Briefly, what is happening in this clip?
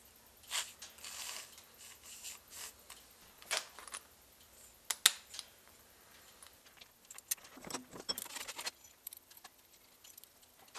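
Small steel parts and a steel ruler being handled and set against a vise: irregular light metallic clinks, taps and short scrapes.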